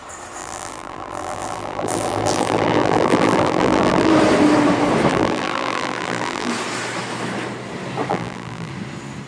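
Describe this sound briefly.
Class 170 Turbostar diesel multiple unit passing by on the rails.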